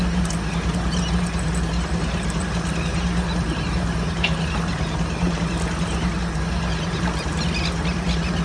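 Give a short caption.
Boat engine running steadily at slow trolling speed, a constant low hum under wind and water noise.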